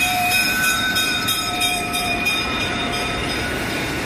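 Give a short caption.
Burlington EMD E5A diesel locomotive No. 9911A passing close by at the head of the Nebraska Zephyr's stainless-steel cars.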